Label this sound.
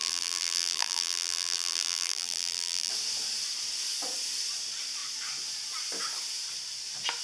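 sizzling meat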